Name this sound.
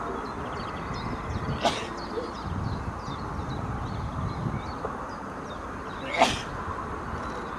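birds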